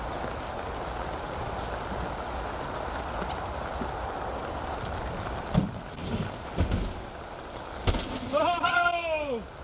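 Steady outdoor noise, then a few knocks of the mountain bike's tyres and the rider's feet on the plywood ramp. Near the end comes a short shout from the rider that rises and falls in pitch as he rolls in.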